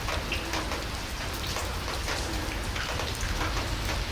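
Rain falling on pavement: a steady hiss dotted with many small ticks of drops.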